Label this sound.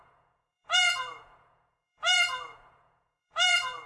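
peacock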